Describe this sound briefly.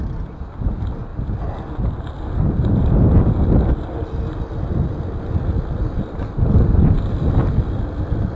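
BMX bike ridden over concrete with the sound picked up by a chest-mounted action camera.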